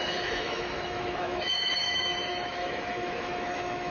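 A steady electrical-sounding hum in a large, echoing hall, with a brief high-pitched metallic squeal or scrape about two seconds in.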